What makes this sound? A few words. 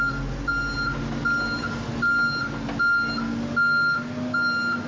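reversing alarm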